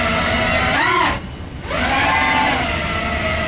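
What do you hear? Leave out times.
Realacc RX130 micro quadcopter's four Walkera Rodeo 150 (1306) brushless motors spinning 3-inch three-blade props: a steady whine as it hovers and climbs.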